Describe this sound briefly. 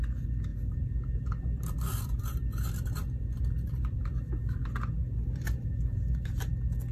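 Light rustles, scrapes and clicks of card stock being handled and pressed down, with a tape runner rolled over the paper, in scattered clusters over a steady low hum.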